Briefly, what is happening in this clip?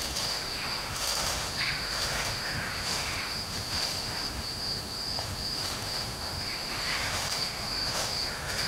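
Crickets chirring faintly in one steady high trill, with scattered soft clicks and rustles.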